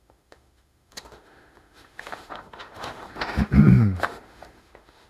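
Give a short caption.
Sheets of paper rustling and clicking as they are handled.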